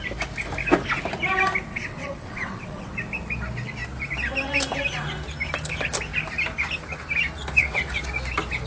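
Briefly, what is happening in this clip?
Young chickens (chicks) peeping as they feed: many short high peeps overlapping in no steady rhythm, with scattered light clicks and a low steady hum underneath.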